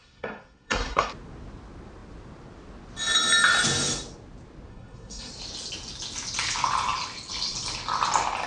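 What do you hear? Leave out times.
Dry split peas poured into a glass measuring cup, a short ringing clatter.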